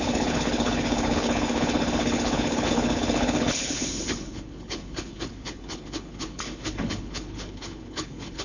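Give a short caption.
Factory machinery running, including an automatic turntable stretch-wrapping machine wrapping a pallet: a loud, steady hum with a high hiss.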